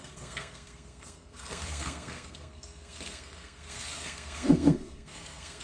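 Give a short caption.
A shower curtain being hung: the curtain rustling and its hooks clicking and sliding along the shower rod.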